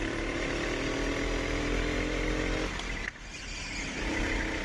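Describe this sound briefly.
Hire go-kart engine revving, heard from the driver's seat.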